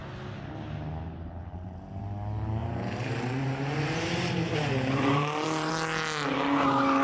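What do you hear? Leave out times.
Datsun 240Z's swapped-in SR20DET turbo four-cylinder revving up and down again and again while drifting.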